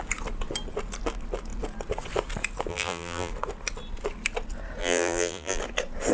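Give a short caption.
Close-miked eating of curly instant noodles: steady wet chewing and small mouth clicks, with several louder slurps of noodles.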